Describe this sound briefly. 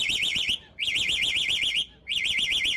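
A caged black-collared starling mimicking a car alarm after its key fob is pressed.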